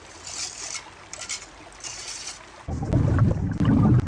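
A steel trowel scrapes mortar against brick in three short strokes. About three seconds in, a loud low rumble takes over and is the loudest sound.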